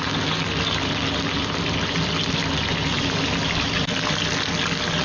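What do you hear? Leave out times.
Fried mackerel and aromatics (scallion, ginger, garlic) sizzling steadily in hot oil in a wok, with small crackles throughout.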